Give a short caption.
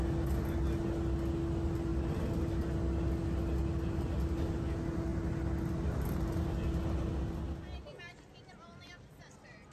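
Mark VI monorail train in motion, heard from inside the car: a loud, steady low rumble with a constant hum.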